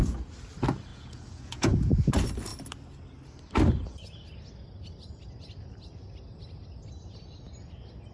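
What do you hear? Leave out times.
Car door and gear sounds.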